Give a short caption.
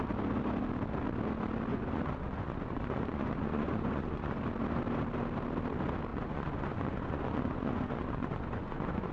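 Wind rushing and buffeting the microphone on a motorcycle at road speed, with the motorcycle's engine running underneath. The engine's note shows through faintly now and then.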